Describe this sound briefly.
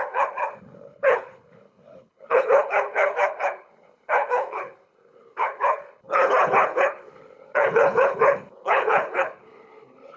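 A dog barking angrily and repeatedly, in quick runs of one to three barks separated by short pauses.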